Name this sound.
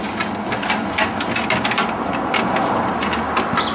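bird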